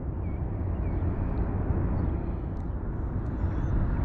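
Steady low outdoor rumble and hiss, with a few faint, short, high chirps.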